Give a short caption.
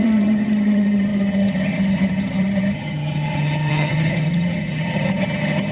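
Suzuki GSX-R1000's inline-four engine at high revs, heard onboard with heavy wind rush.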